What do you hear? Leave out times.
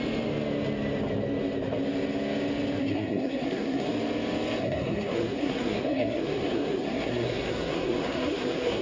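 Super Late Model race car's V8 engine heard from inside the cockpit at racing speed.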